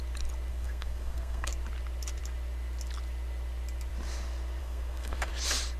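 Scattered light clicks of a computer mouse and keyboard, over a steady low electrical hum, with a brief soft hiss near the end.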